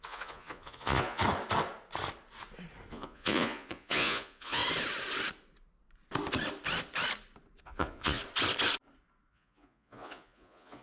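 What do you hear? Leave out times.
Cordless power driver running in repeated short bursts as it spins bolts out of a dirt bike's rear fender and tail section.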